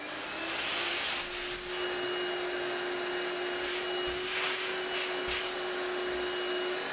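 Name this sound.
vacuum cleaner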